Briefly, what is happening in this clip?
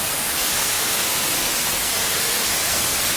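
Steady white-noise hiss from an RTL-SDR receiver tuned to an FM broadcast frequency near 98.1 MHz: the demodulated audio is only static, with no station sound coming through.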